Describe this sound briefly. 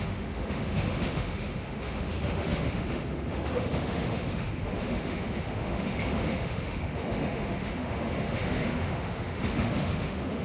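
Container freight train's flat wagons rolling past at close range: a steady rumble of wheels on rail with clacks repeating at an even rhythm as the bogies pass.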